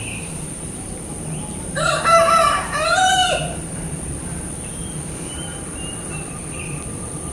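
A rooster crowing once, about one and a half seconds in: a pitched call under two seconds long in two parts, the second rising and then falling away. A few faint bird chirps follow.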